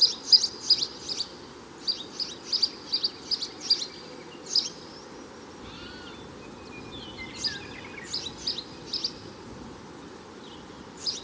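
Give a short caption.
Small birds chirping outdoors: many short, sharp, high calls repeating throughout.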